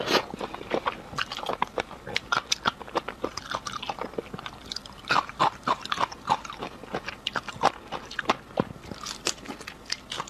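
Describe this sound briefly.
Close-miked eating sounds: a whole shrimp bitten and chewed, its shell crunching, with a continual run of sharp wet clicks and crackles from the mouth.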